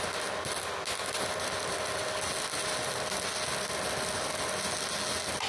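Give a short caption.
Stick (MMA) welding arc crackling steadily, fed by a small MultiPro 450-watt inverter welder running on a 900-watt household supply.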